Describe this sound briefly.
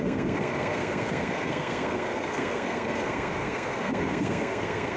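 Coach engines running steadily in a bus yard, with people talking nearby at times.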